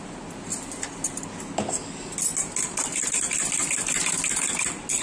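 Eggs being beaten with a steel spoon in a stainless-steel bowl: a few light taps, then from about halfway a rapid, steady clinking of the spoon against the bowl.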